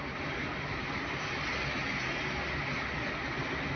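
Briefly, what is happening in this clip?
Steady, loud road and engine noise of a vehicle driving through a road tunnel, heard from inside the cabin.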